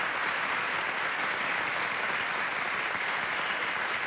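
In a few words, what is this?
audience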